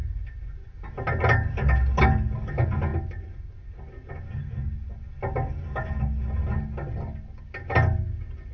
Juodkrante, Lithuania, rusty wire
Rusty barbed wire found at abandoned buildings. Contact microphones
20 July 2022, 14:05